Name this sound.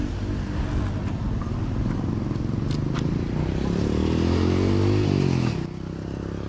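motorcycle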